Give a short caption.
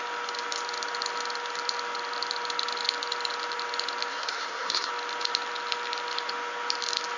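Plastic 220 V plug cap and its screws clicking and rattling as they are handled and screwed together, many small irregular ticks over a steady hum and hiss.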